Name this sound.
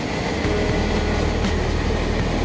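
train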